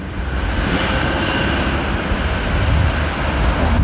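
Railway train running at a distance: a steady low rumble that slowly grows louder.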